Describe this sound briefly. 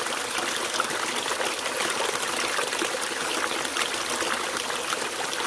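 A small waterfall, a narrow stream of water pouring into a shallow pool, splashing and bubbling steadily.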